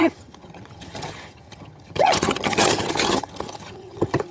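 Gift wrapping paper being crumpled and torn, with a loud burst of rustling and ripping lasting about a second from about two seconds in.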